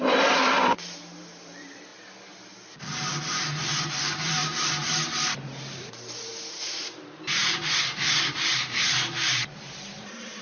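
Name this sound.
hand sanding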